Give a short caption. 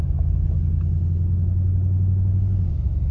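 Ford Torino's engine pulling steadily under load, heard from inside the cabin.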